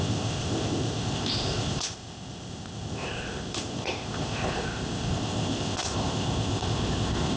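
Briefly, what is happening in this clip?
Lakeside outdoor ambience: a steady low background noise with a few short bird chirps, and several sharp clicks scattered through.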